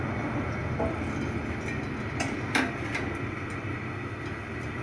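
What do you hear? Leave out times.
Gas stove burner running under a frying pan of heating oil, a steady low rush that slowly grows quieter, with a few light clicks of metal utensils.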